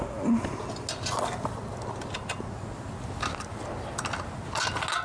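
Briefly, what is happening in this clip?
Bicycle tyre being worked back onto the wheel rim by hand: scattered rubbing, rustling and small clicks of rubber and tube against the rim.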